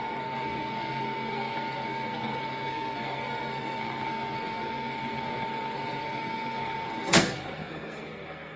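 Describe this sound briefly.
Colchester Bantam 1600 lathe running steadily with a constant whine from its gear train while screw-cutting a fine thread on a steel shaft.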